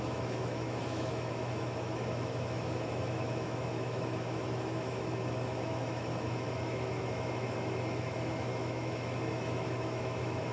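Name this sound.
hum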